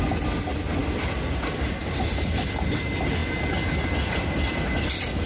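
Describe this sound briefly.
Passenger coaches of an express train running past at speed: a steady rumble of steel wheels on rail, dense with clicking from the wheels over the track, and a thin high whine from the wheels at times.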